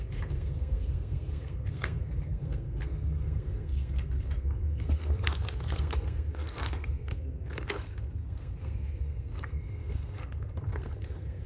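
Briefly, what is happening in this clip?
Vinyl record album jacket being handled: rustling and crinkling with scattered sharp crackles, over a steady low rumble.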